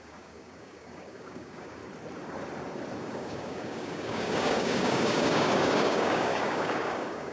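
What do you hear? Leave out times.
Sea surf surging in and washing over shore boulders close by. Smaller washes come in the first part.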